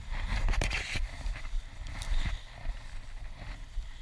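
Handling noise as a spinning rod and reel is picked up out of long grass, over a low wind rumble on the microphone, with a sharp knock about a second in and a couple of lighter clicks after it.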